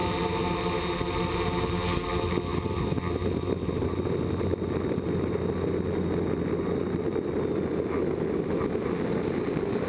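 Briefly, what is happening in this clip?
Small multirotor drone's electric motors and propellers running in flight, heard from the camera it carries.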